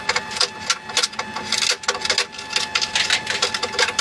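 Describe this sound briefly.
Hand tools working a wooden board on a workbench.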